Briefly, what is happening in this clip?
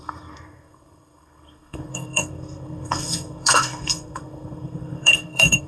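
A spoon clinking against the rim of a glass jar and a steel plate as ground spice powder is spooned into the jar. The clinks come singly.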